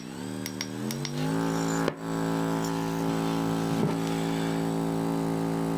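RecoverFun MINI massage gun running and stepped up through its speeds, its hum rising in pitch at each step with small clicks, then holding steady at top speed. It is really quiet, under 60 dB at its highest setting. One sharp click comes about two seconds in.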